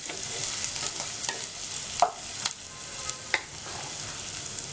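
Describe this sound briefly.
Chopped garlic, ginger and green chillies sizzling in hot oil in a nonstick frying pan, with a steady hiss. A wooden spatula stirs them, scraping and tapping against the pan in short irregular clicks.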